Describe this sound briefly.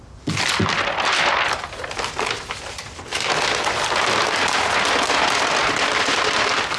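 Sheets of paper rustling and crinkling as documents are handled and gathered up by hand.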